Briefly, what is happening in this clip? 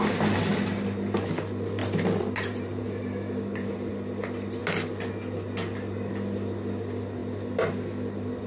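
Industrial lockstitch sewing machine running with a steady motor hum.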